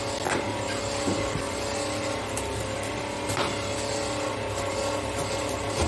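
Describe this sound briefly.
A kitchen knife cutting down through pineapple skin and knocking on a wooden cutting board.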